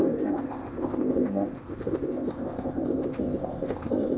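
Racing pigeons cooing: low, warbling coos overlapping one another without a break.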